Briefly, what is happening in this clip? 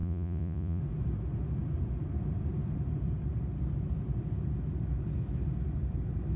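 Cabin noise of a Boeing 787-9 rolling out on the runway after landing, with the engine's thrust reversers deployed.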